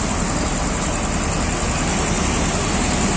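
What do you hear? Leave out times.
JCB excavator running steadily at a rock face, its engine and hydraulics a constant drone.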